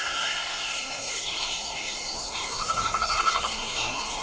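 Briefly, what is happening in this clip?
Outdoor wildlife recording: many short chirping calls and arching cries, with a couple of short even trills, over a steady hiss. A low rumble comes and goes in patches.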